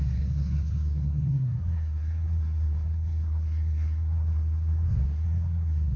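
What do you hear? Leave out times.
Skoda Felicia 1.3 MPi four-cylinder petrol engine heard from inside the cabin, running at steady revs with small rises and dips.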